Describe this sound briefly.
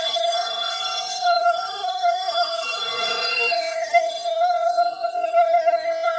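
Federal Signal 2001-DC twelve-port rotating civil defense siren sounding a steady alert tone, a held two-note chord with no rise or fall in pitch. The loudness swells and fades slowly as the rotating horn sweeps toward and away.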